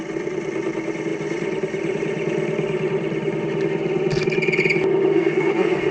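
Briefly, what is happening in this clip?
Mini lathe starting up and running, its motor and spindle turning a steel bolt with a steady whine that grows gradually louder.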